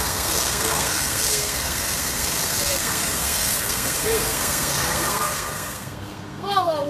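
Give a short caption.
Water from a hose spraying and splattering onto wet concrete: a steady hiss with crackling spatter, under faint distant voices.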